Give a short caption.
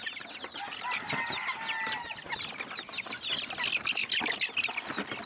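A pen of young game-fowl chicks peeping and clucking nonstop, many short high calls overlapping.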